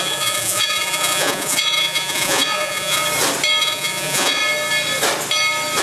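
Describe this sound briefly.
Narrow-gauge steam locomotive pulling away with its train: steam hissing under a steady high tone, and exhaust chuffs that come faster and more regularly as it gets under way.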